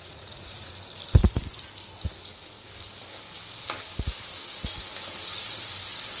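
Sliced onions and garlic sizzling gently in oil in a metal kadai on a low flame, while a spoon stirs them, knocking against the pan about four times, most sharply a little over a second in.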